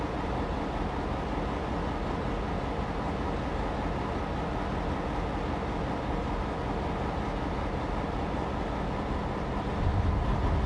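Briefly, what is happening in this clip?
Diesel locomotive engine running steadily with a low, even hum.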